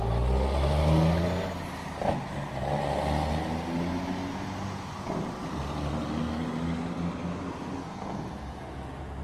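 Heavy diesel truck engine pulling away and accelerating, its pitch climbing, dropping and climbing again as it works up through the gears. A single sharp clack comes about two and a half seconds in.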